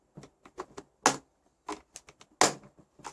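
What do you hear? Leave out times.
Flat screwdriver prying the plastic base off a drip coffee maker: irregular sharp clicks and knocks of the screwdriver on the plastic and the snap-fit clips letting go.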